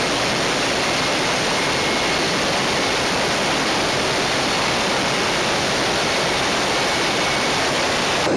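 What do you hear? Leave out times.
Steady, loud rushing noise with no clear pitch, like strong airflow or machinery.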